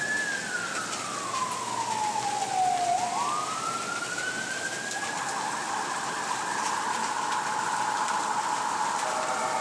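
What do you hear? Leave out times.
Steady rain.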